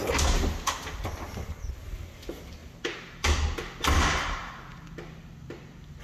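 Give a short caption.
Interior door being handled: a string of knocks and thuds.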